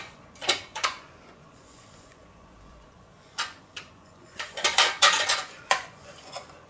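Metal clicks and clinks of a rotisserie spit fork being worked onto the spit in a chicken, metal striking metal and the stainless steel roasting pan. A few clicks at the start, a short quiet pause, then a quick run of clinks in the second half.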